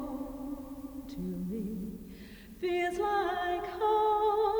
Singer in the Chapter House, Worcester Cathedral, UK - Singer
A visitor singing in the echoing Chapter House enjoying the acoustics. I was wandering in the cloisters, heard her voice and managed to capture this clip. MixPre 3 with 2 x Sennheiser MKH 8020s + Rode NTG3.
England, United Kingdom, 12 September 2019